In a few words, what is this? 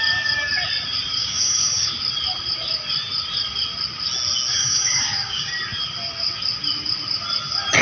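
cough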